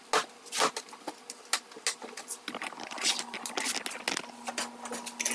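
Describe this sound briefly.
Handling noises at a taped-over car bumper opening: scattered clicks, taps and knocks.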